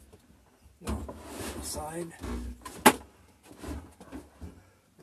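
A microwave oven being pushed into a wooden cabinet opening: irregular bumps and knocks of its metal case against the framing, with one sharp knock about three seconds in. Low voices murmur in between.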